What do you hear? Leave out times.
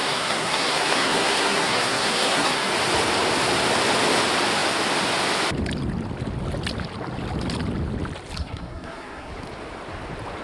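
Sea water sloshing and splashing around a kayak inside a sea cave: a steady hiss with scattered small splashes and drips.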